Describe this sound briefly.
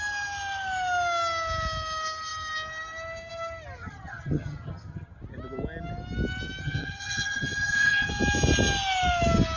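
FMS Flash 850mm pusher-prop RC jet in flight: its brushless electric motor and propeller give a high, siren-like whine that swells and sags in pitch with throttle.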